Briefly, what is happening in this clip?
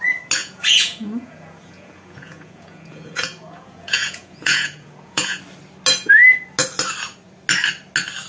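A pet bird giving short, sharp whistled calls that copy a person's whistle, some falling and some rising. Between them a spoon clinks and scrapes again and again on a plate.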